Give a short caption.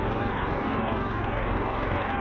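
1974 John Deere 140 H3 garden tractor's single-cylinder engine running steadily, loud and close.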